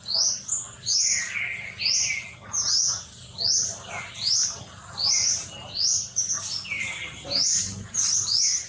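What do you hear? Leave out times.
A bird calling over and over.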